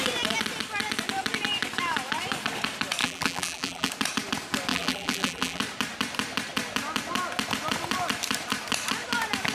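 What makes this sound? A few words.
paintball marker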